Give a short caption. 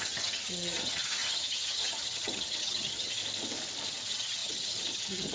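Indian mackerel deep-frying in a wok of hot oil, a steady sizzle throughout.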